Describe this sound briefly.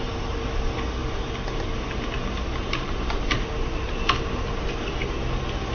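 Computer keyboard keystrokes, a few irregularly spaced clicks, over a steady background hum.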